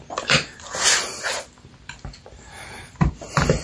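Plastic case of a portable hard drive being pried apart with a thin metal tool: a sharp snap about half a second in as the wedged-together case pops loose, then scraping along the seam and a few smaller clicks.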